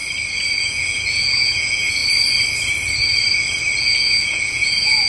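Crickets chirping at night: a steady high trill, with a higher pulsing chirp that repeats about once a second.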